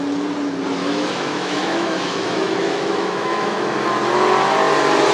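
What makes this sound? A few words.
race car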